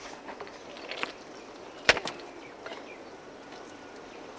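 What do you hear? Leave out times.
Hammer striking and breaking stone.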